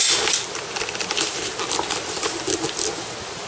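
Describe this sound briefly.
Handling noise: a handful of sharp, scattered clicks and knocks.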